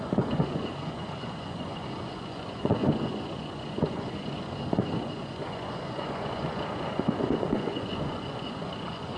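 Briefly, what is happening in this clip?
Distant fireworks shells bursting, heard from about three miles away.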